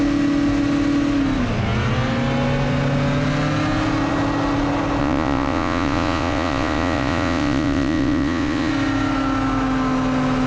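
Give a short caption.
Racing hovercraft engine running hard at high revs, heard up close from on board.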